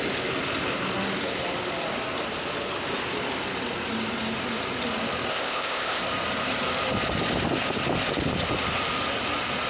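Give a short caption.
6.0-litre L96 Vortec V8 engine in a 2011 Chevrolet Silverado idling steadily.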